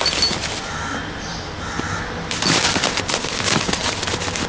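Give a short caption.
A rooster flapping its wings.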